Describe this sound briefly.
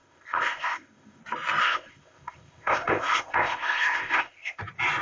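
Kitchen knife slicing red bell pepper on a wooden cutting board.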